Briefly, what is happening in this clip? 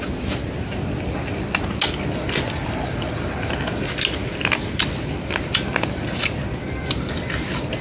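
Chewing and biting on grilled chicken feet.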